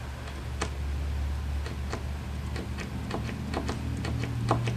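Paint marker's valve tip pressed and tapped against paper, a string of faint, irregular clicks while the tip is being primed and the ink starts to flow. A low hum runs underneath.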